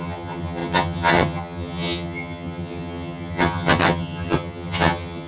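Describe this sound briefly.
Handling noises from a new 35cc rear-handle chainsaw being turned over and set down on a work table.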